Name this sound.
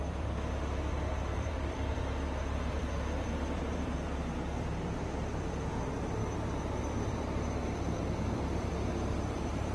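engine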